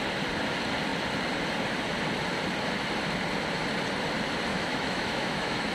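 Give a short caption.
Steady rushing of muddy floodwater pouring over a concrete river weir, an even roar with no change in loudness.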